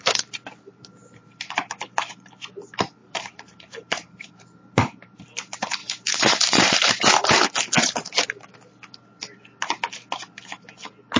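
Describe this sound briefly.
Trading-card packs being torn open.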